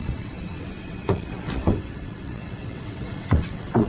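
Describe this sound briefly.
Hollow knocks and clunks of plastic fish tubs being handled while fish are picked out.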